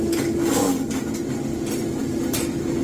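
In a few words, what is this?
power press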